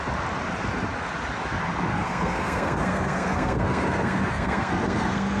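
City street traffic: a steady rush of passing cars, with one vehicle's engine hum coming in about one and a half seconds in and growing louder and slightly higher as it approaches.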